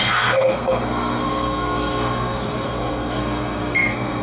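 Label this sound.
cocktail shaker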